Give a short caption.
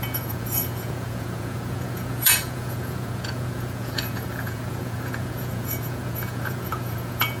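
Light clicks and clinks of a Honda TRX450R rear brake caliper and its piston being handled, as the piston is pushed into the caliper bore.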